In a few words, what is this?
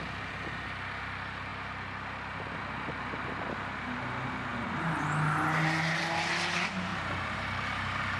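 motorcycle engine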